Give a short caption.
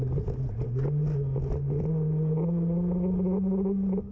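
Electric bike motor whining while riding.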